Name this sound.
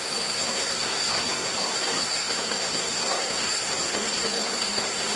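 flowing water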